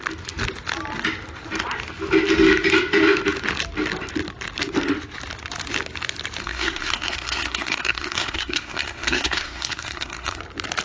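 Crinkling and rustling from things being handled close to the microphone, with many small irregular clicks.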